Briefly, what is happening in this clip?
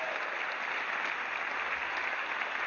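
Live audience applauding steadily, a dense even clapping.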